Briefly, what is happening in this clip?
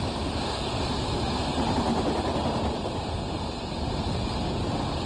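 Indian Railways express train with red sleeper-class coaches passing close at speed: a loud, steady rumble of wheels on the rails with wind noise, swelling a little as the coaches go by.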